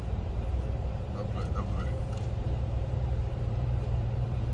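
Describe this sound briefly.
Steady low drone of a truck's engine and tyres heard inside the cab while cruising on a motorway.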